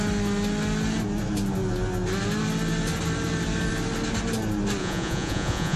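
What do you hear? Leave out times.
Rally car's engine driven hard.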